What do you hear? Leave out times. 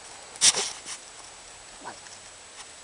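Dogs scuffling and playing on paving slabs.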